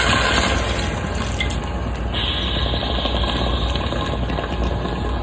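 Chicken broth poured from a glass bowl into the Instant Pot's inner pot of oxtails: a steady pour and splash of liquid.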